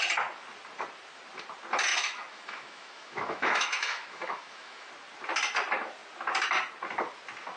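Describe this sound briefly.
A hand tool working a piece of wood held in a bench vise.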